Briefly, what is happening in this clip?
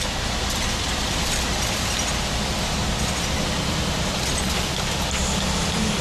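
Steady low engine hum and road noise heard inside the cab of a Volvo VNL 730 semi truck rolling along a highway ramp, with a few faint clicks.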